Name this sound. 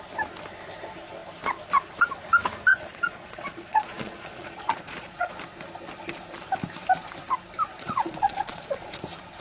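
puppy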